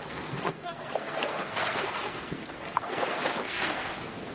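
Wind and choppy sea water around a small open boat, a steady rushing noise with wind buffeting the microphone.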